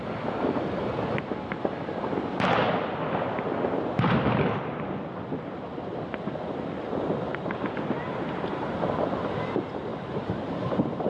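Fireworks and firecrackers going off: scattered sharp pops, with two louder bangs about two and a half and four seconds in, over a steady rushing background noise.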